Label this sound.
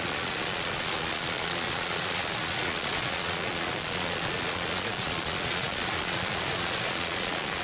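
waves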